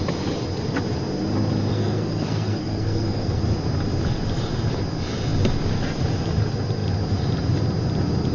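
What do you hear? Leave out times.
Car engine running steadily at low revs, a low drone heard from inside the car.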